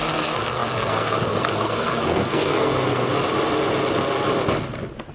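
A small motor running steadily with a loud whirring noise, then stopping about four and a half seconds in.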